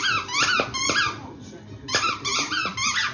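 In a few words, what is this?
squeaky toy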